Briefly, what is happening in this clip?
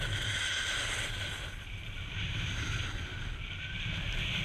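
Snowboard sliding and carving down packed snow, its edge scraping and hissing, with wind rushing over the action camera's microphone.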